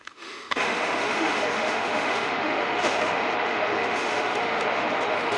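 A few light clicks as a cardboard matchbox is handled. About half a second in, water from a shower hose starts suddenly and pours steadily into a bathtub.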